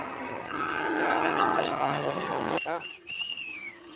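A herd of cattle mooing: several long calls overlap for about two seconds from a second in. Then it goes quieter, with a single high call that falls in pitch near the end.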